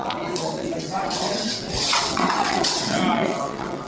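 Indistinct voices echoing in a large sports hall, with a few light metallic clicks in the first half second and one about two seconds in, from rapier blades touching.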